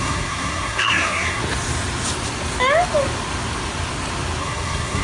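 A domestic cat meowing twice, short calls about two seconds apart: the first high and falling, the second rising then falling. The cat is meowing for attention.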